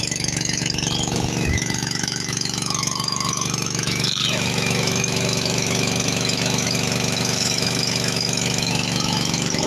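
Endress ESE 30 BS petrol generator running steadily under the load of an electric kettle, with an even engine note. A brief low thump comes about one and a half seconds in.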